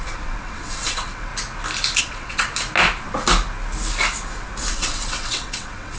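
Baseball cards being handled: faint rustling and light clicks, with two sharper snaps about three and three and a half seconds in.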